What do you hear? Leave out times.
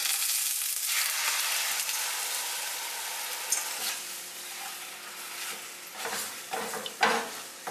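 Beaten eggs hitting a hot nonstick frying pan on a gas burner.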